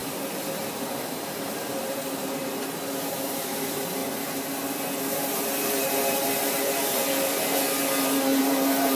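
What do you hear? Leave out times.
PE/PP film pelletizing line running: a steady machine hum with a couple of held whining tones over a hiss.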